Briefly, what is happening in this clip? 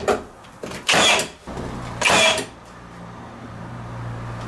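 Cordless HiKoki nailer firing nails into pine stair spindles.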